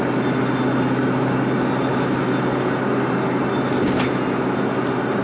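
Steady engine hum and road noise inside a moving car's cabin, with one brief tick about four seconds in.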